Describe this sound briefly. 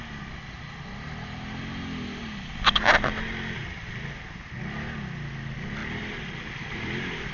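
Can-Am ATV engines running as they ploughs through a muddy water hole.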